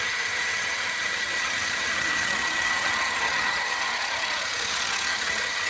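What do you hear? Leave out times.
DeWalt reciprocating saw cutting through black plastic sewer pipe.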